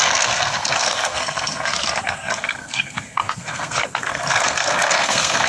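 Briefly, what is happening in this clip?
Remote-control toy car driving on rough concrete: the faint steady running of its small electric motor and wheels, with a few scattered light clicks.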